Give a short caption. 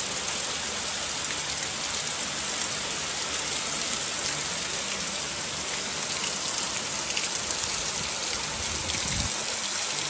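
Heavy rain falling steadily onto grass and flooded raised garden beds, splashing into standing water with a dense, even hiss.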